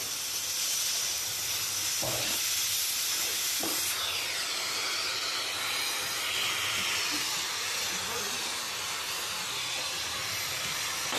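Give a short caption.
Oxy-acetylene cutting torch hissing steadily as it burns through a steel truck chassis frame rail.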